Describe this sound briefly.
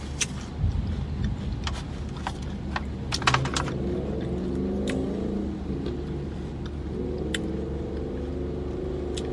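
Thin aluminium foil takeout pan crinkling and clicking as it is handled and food is picked out of it by hand, with light eating sounds, over a steady low hum inside a car.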